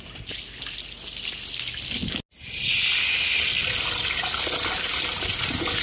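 A garden tap is turned, then about two and a half seconds in water from a garden hose pours steadily into an open PVC drain pipe, a test of whether the drain is still blocked.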